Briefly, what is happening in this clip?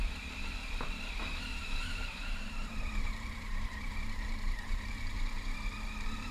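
Triumph Tiger 800's three-cylinder engine running as the motorcycle is ridden. Its whine rises and falls slowly with throttle and speed, over a steady low rumble.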